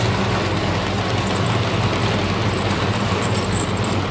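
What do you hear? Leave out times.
Electric HO-scale model trains running on a layout's metal track, among them a Märklin Big Boy 37990: a steady rumble of wheels with a low motor hum underneath.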